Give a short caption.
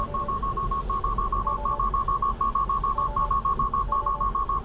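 Tesla's urgent 'take over immediately' alert chime: rapid high beeping in quick bursts of about five, repeating without a pause over cabin road noise. The car is sounding it because the driver's seatbelt was unbuckled while Autopilot was engaged.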